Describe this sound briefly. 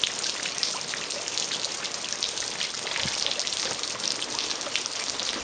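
Water spraying from a hose-fed inflatable whale wading pool and pattering down as a steady hiss of falling drops, with light splashing.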